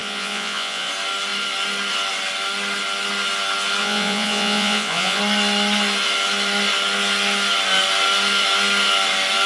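Motor-driven saw running steadily as it cuts into oil shale. Its pitch dips briefly about five seconds in and again near the end, as the blade loads.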